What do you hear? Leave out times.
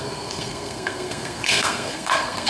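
Kiss-cut reflective vinyl being peeled by hand from its backing: scattered crackles and sharp snaps.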